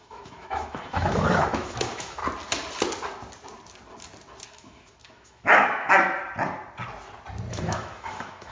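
Two Great Danes playing rough, with scuffling and knocks, and two loud barks in quick succession about five and a half seconds in.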